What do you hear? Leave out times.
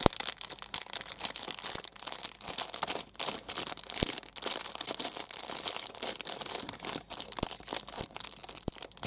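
Thin clear plastic bag of small toy building-brick pieces crinkling and crackling as hands handle and open it, with many small clicks throughout.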